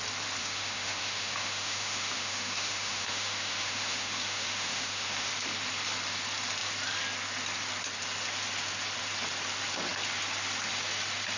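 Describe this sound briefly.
Pork slices and sliced onion sizzling in a frying pan, with wooden chopsticks clicking against the pan as the food is stirred and turned.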